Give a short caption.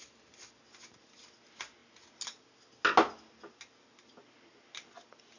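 A Phillips screwdriver backing a screw out of a plastic iMac G3 speaker housing: a run of small clicks and scrapes.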